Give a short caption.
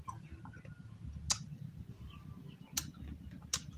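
Close-up eating of watermelon wedges.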